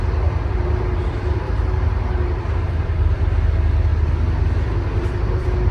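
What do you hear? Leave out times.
Scania N230UD double-decker bus's five-cylinder diesel engine pulling uphill, heard from inside the bus near the front.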